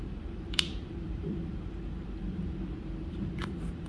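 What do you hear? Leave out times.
A few faint, sharp clicks as fingers pull apart a clear 5-HTP capsule and tip out its white powder.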